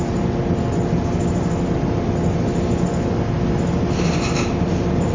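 Cabin of a New Flyer XN40 natural-gas city bus idling at a standstill: a steady low engine rumble with a constant hum. A brief high-pitched squeal cuts in about three and a half seconds in.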